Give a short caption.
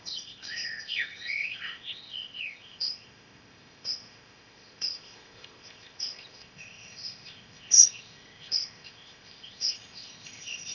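Several songbirds singing together.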